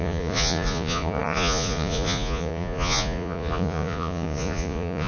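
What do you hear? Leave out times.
Crisp crackles and crunches of a raw cabbage leaf being folded and squeezed by hand around steak and rice, with a few sharper snaps, over a faint steady hum.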